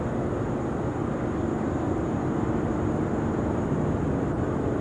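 Turbocharged diesel engine of a super stock pulling tractor running hard at full throttle as it drags the weight sled, with a steady, loud run that grows slightly louder.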